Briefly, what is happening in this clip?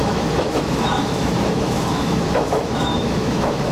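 Diesel railcar running along jointed single track, heard from the cab, with a steady low engine and running rumble.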